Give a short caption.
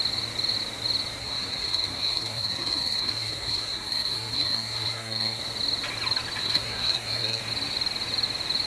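A night insect chorus: a steady, high-pitched, rapid pulsing that never lets up. Under it runs a low hum that comes and goes.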